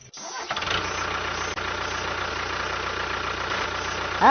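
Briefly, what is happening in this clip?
A few light clicks from a small toy tractor being handled.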